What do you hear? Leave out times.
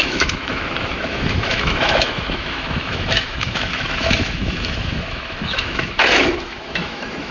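Wind buffeting an action camera's microphone while riding a mountain bike, with frequent clicks and rattles from the bike and a few sharper knocks.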